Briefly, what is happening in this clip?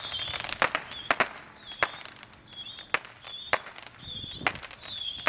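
Fireworks and firecrackers going off: a fast, irregular run of sharp pops and bangs. A short high chirping tone repeats over and over alongside them.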